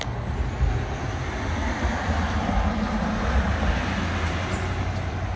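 A pickup truck driving past on the street. Its engine and tyre noise swells, peaks about halfway through, then fades away.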